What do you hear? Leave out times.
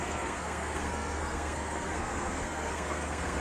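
Fast, shallow mountain river rushing over rocks in a steady, unbroken rush of water, with a deep steady rumble underneath.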